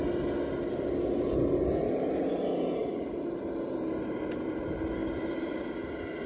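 Traxxas radio-controlled scale crawler driving along a paved path: a steady motor and gear whine over tyre rumble, rising a little about one and a half seconds in, then slowly fading as the truck drives away.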